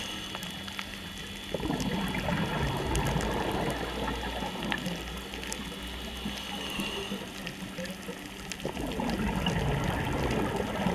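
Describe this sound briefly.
Underwater breathing through a scuba regulator: a short hiss on each inhalation.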